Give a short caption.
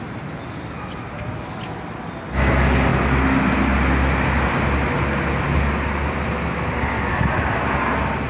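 Road traffic on a city street: a steady wash of passing cars with a low rumble.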